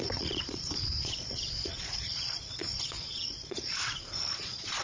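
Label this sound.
insect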